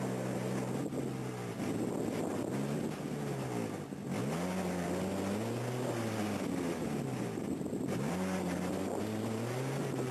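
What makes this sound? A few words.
car engine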